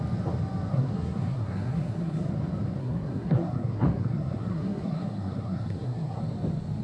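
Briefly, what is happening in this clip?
Blackpool tram running on its rails, heard from inside the car.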